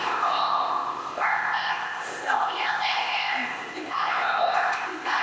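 A dog's high-pitched yelping cries: four or five drawn-out calls, several rising in pitch as they begin.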